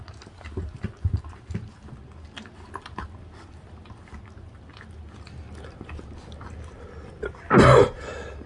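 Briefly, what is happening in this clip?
Puppies chewing and tearing at raw meat, with faint scattered wet clicks.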